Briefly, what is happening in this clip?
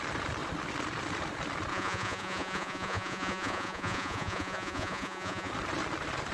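Steady, unbroken road noise of a vehicle on the move, with no change in level.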